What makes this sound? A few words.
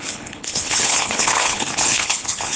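plastic wrapper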